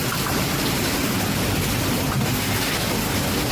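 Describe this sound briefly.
Steady splashing of a small waterfall spilling from a spout into a fish pond.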